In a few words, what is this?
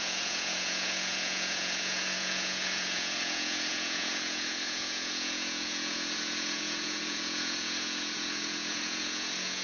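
circular saw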